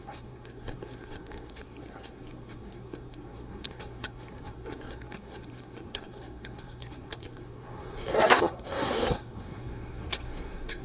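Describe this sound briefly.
Close-miked eating sounds: udon broth sipped from a spoon.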